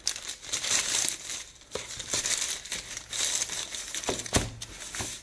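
Plastic courier mailer bag crinkling and rustling as a cardboard box is pulled out of it, in irregular handling bursts with a couple of short pauses.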